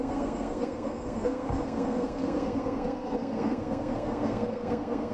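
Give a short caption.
Subway train running through a tunnel, heard from inside the car: a steady rumble of wheels on rail with a steady hum.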